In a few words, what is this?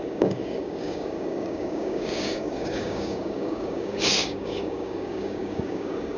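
fan heater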